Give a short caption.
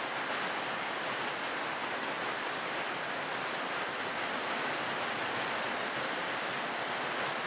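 Heavy rain falling steadily: an even hiss of a downpour with no single drops or thunder standing out.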